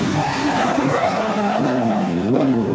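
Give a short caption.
WRC2 rally car's turbocharged engine revving hard.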